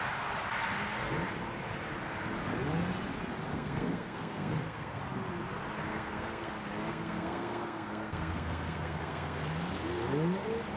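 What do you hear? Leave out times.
Vehicle engines revving up and falling back again and again while a car stuck in slushy snow is towed and pushed.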